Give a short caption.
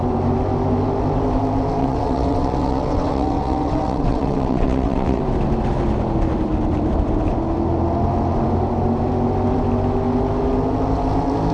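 SK Modified race car's carbureted small-block V8 heard from onboard at racing speed.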